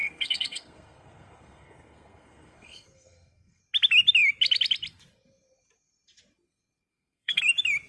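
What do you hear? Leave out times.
Ruby-throated bulbul (kutilang emas) singing.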